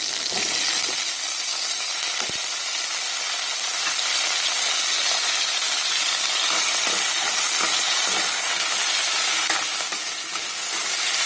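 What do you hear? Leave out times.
Shallots and drumstick pieces sizzling in hot oil in a metal kadai while a slotted metal spatula stirs them, scraping and tapping against the pan. This is the sautéing stage of a sambar.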